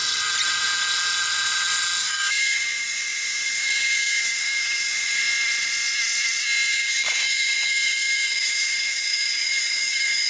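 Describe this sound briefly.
Bench scroll saw running as its blade cuts a curved outline in a thin wooden sheet: a steady high whine.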